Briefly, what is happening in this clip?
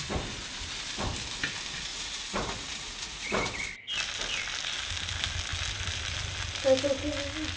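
Small fish frying in hot oil in a metal pan, a steady sizzle with clicks and scrapes as a metal ladle stirs them.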